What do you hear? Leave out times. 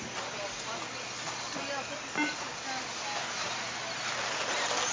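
Electric off-road RC buggies racing on an indoor dirt track, their motors whining up and down in pitch as they pass, over a background of voices.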